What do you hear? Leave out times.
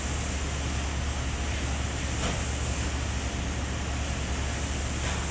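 Superfici Mini automatic spray finishing machine running: a steady low hum of motors and air extraction under a high, airy hiss.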